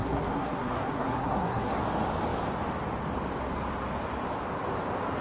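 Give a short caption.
Road traffic on a city street.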